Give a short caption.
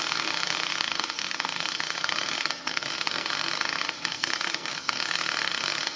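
Electric arc welding on steel: the steady crackling hiss of the arc laying a bead, broken a few times by brief pauses.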